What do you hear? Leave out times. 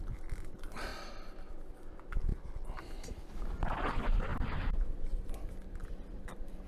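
Hands forcing a stiff rubber tyre onto a plastic model-truck wheel rim: rubbing and handling noise from the rubber, plastic and towel.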